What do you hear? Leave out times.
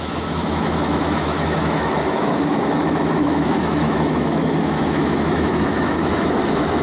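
Class 158 Express Sprinter diesel multiple unit pulling away.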